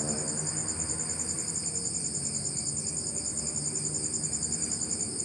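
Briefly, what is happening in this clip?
Crickets chirping in a steady, rapid, even trill.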